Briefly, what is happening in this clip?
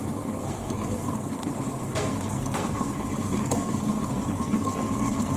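Beef and vegetables stewing in their own juices in a covered stainless steel pot: a faint, steady simmering bubble with a few light ticks.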